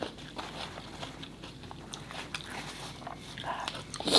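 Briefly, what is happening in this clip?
Close-miked eating of vegetarian mì Quảng noodle soup: steady wet chewing with small mouth clicks, broken by a few loud slurps of noodles and broth.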